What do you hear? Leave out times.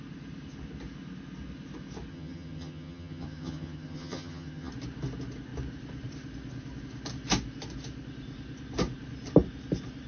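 A small motor hums steadily under scattered clicks and taps.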